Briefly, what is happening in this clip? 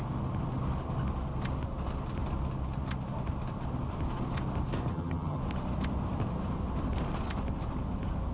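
Engine and road noise inside a moving truck's cab at highway speed: a steady low drone.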